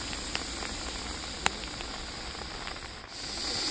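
Russell's viper hissing defensively, a long breath-driven hiss that is softer for most of the stretch, breaks off briefly, then starts again louder near the end. The viper makes this loud hiss when agitated, to defend itself.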